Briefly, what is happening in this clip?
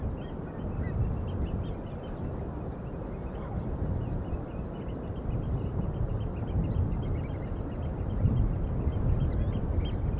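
A flock of budgerigars chirping and chattering, many short high chirps overlapping, over a steady low rumbling noise.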